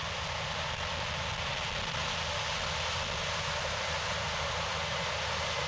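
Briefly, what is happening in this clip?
2011 Case IH 8120 combine harvesting corn and unloading into a tractor-pulled grain cart: engines and threshing machinery running steadily, growing gradually louder as the machines approach.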